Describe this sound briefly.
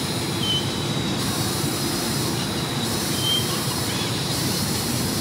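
Steady outdoor ambience of insects buzzing over a continuous hiss.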